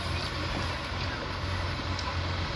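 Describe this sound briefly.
Small boat engine running steadily at low speed, a low hum, with a few faint clicks.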